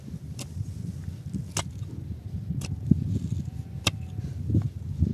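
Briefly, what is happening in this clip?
A mattock chopping into hard, stony soil while a hole is dug.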